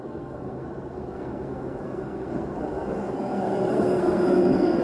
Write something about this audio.
Soundscapes > Urban
voice 8 18-11-2025 tram
Rattikka, Tram, TramInTampere